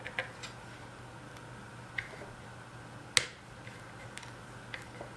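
Scattered small clicks and taps of a screwdriver and fingers working the screws out of a vacuum cleaner motor's plastic air diffuser and metal fan housing, with one sharper click about three seconds in.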